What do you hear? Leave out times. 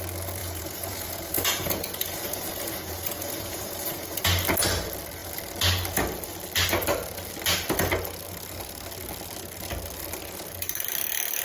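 E-bike chain running on a spinning rear wheel over a seven-speed cassette as the freshly adjusted rear derailleur is shifted through the gears.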